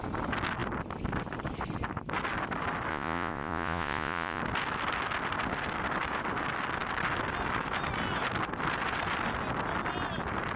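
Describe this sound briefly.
Steady, loud wind rumbling on the microphone aboard a small boat on choppy sea, over the rush of the water.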